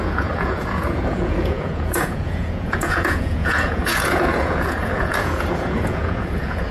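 Light, irregular plastic clicks and taps from a cat toy as cats nose and paw at it, its ball knocking about in the circular track under the base. A low steady hum runs underneath.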